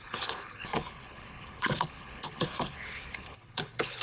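Steel ladle knocking and scraping against a stainless steel bowl while stirring beaten eggs with chopped vegetables, as a scatter of light clinks.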